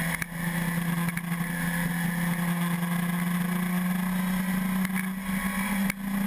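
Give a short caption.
Suzuki sport motorcycle's engine pulling steadily uphill, its note slowly rising and falling with the throttle. It drops off briefly several times, with wind rush over the bike throughout.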